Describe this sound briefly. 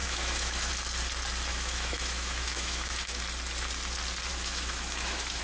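Egg whites and vegetables frying in a non-stick pan: a steady sizzle with fine crackles.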